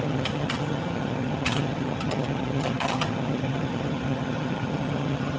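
Steady mechanical fan hum with a few light clicks and knocks of a hand on the white plastic sample racks of a CEM Explorer 48 autosampler. The loudest knocks come in a quick cluster a little after three seconds in.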